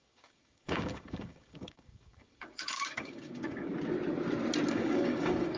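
A cut slab of log with the bark still on is dropped onto the scrap pile with a heavy thump about a second in, followed by a few lighter knocks. A short rattling clatter comes near three seconds, and after it a faint, steady hum.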